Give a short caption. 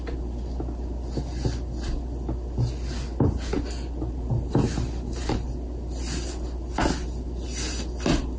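Hands handling a round slab of gingerbread dough on a ceramic plate.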